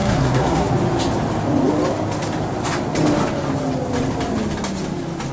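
Wright Solar single-deck bus (Scania chassis) driving, heard from inside the passenger saloon: engine drone with the whine of its ZF automatic gearbox, its tones gliding slowly down in pitch, over light interior rattles and clicks.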